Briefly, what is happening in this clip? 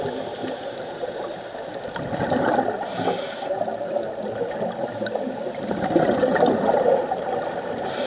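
Scuba diver breathing through a regulator underwater.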